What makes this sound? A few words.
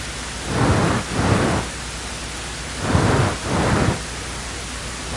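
background noise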